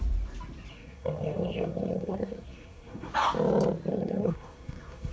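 Domestic hen growling: three low, rough growls, a second or so each, the first about a second in. It is a hen's warning growl in a dispute over a shared nest box, where she has just laid and means to sit.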